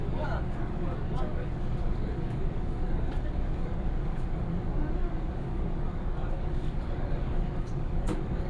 Changhua City, Changhua County - Inside the train compartment
Inside the train compartment, The train arrived, Station message broadcast
Binaural recordings, Sony PCM D100+ Soundman OKM II
Changhua County, Taiwan, 17 February 2018, ~09:00